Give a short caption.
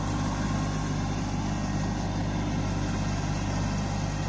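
Kubota Neostar B2441 mini tractor's three-cylinder diesel engine running steadily under load, driving a PTO rotary tiller through flooded paddy mud on cage wheels.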